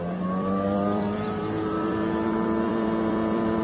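Kobalt 40V battery lawn mower's electric motor and blade running at full speed with a steady whine, its pitch rising over the first second as it comes up to speed.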